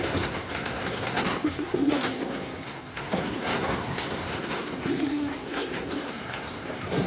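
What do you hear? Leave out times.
Many caged domestic pigeons cooing together in a continuous, overlapping low murmur, with scattered sharp clicks and taps throughout.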